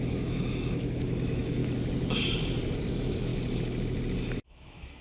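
Car driving, heard from inside the cabin: a steady low engine and road rumble. It cuts off abruptly near the end.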